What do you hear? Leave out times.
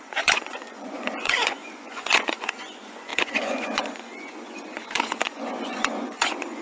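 Birds chirping faintly over outdoor background noise.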